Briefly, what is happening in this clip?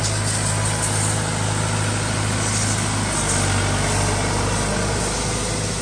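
Farm tractor engine running steadily under a mounted field sprayer.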